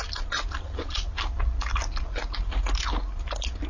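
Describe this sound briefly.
Close-miked biting and chewing of a crisp deep-fried dough ball, its crust crackling in many small crunches.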